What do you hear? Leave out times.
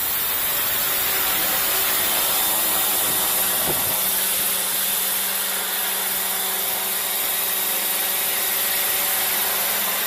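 Small unmanned model helicopter with a spraying rig, its motor and rotors running at a steady high whine.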